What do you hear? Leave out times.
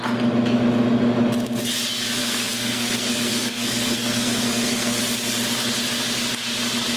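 Bone-in, skin-on chicken thighs laid into hot bacon fat in a frying pan, sizzling.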